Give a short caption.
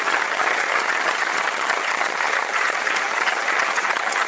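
A large seated audience applauding: dense, steady clapping that holds at one level without a break.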